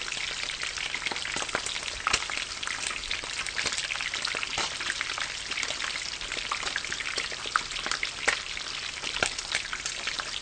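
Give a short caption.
French fries deep-frying in hot oil: a steady sizzle thick with small pops and crackles.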